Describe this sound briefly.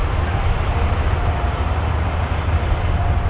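JR Freight DF200 diesel-electric locomotive hauling oil tank wagons, its diesel engine drone growing steadily louder as it approaches.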